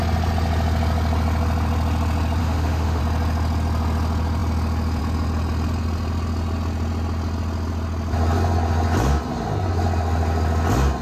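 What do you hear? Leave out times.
24-valve Cummins diesel idling steadily through its newly fitted exhaust tip.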